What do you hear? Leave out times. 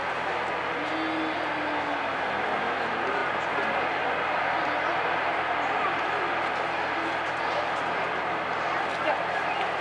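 A few people talking off-mic over a steady background noise.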